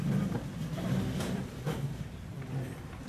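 A man's low voice in long drawn-out tones, with a couple of sharp clicks in the middle.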